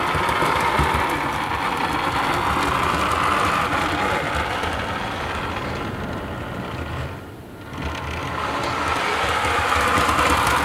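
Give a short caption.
Model train running over new Peco points and double slips, its wheels and motor making a steady running clatter with fine clicks.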